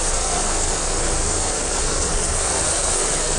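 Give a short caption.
Handheld shower head spraying water onto a dog's wet fur: a steady hiss of running water.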